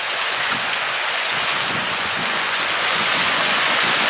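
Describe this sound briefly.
Sea waves washing against a rocky shoreline, a steady rushing hiss that slowly grows louder.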